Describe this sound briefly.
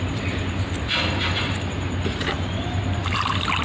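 Water poured from a small plastic mug onto the soil of a potted corn plant, trickling into the earth.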